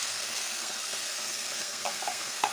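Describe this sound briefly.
Sweet-and-sour sauce sizzling in a hot nonstick wok with pineapple chunks and bell peppers while a spatula stirs it to dissolve the sugar.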